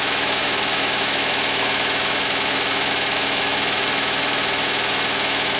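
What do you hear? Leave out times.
Beko WTK104121W front-loading washing machine spinning its drum at a steady high speed.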